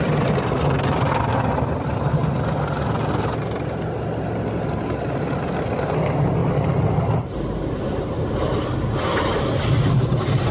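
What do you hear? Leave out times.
Automatic tunnel car wash heard from inside the car's cabin: water spraying and brushes scrubbing over the windshield and body, over a low rumble of the wash machinery. The sound changes abruptly a few times.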